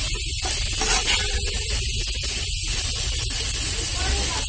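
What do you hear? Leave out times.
Small whole red potatoes with onion frying in oil in a nonstick pan, sizzling with a steady hiss as they are stirred with a metal spatula.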